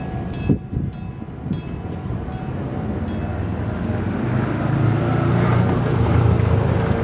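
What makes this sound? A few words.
crossing bell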